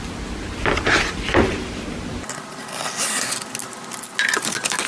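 Flat cardboard mailer being handled and torn open along its tear strip: a few light knocks as it is handled, then a rasping, crackling tear through the second half.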